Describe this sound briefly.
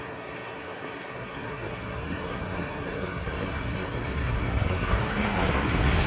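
Boeing 737-800's CFM56 turbofan engines spooling up for takeoff.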